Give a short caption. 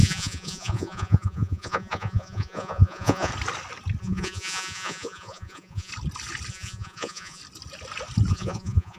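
Small waves lapping and splashing against the side of a small boat drifting at sea, with a few louder splashes along the way.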